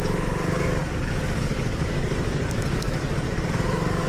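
KTM Duke 200's single-cylinder engine running at low speed while the bike climbs onto a rough dirt shoulder, its pitch rising and easing a little a couple of times.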